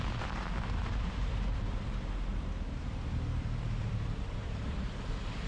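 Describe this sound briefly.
Wind buffeting the microphone in low gusty rumbles, over a steady hiss of falling rain.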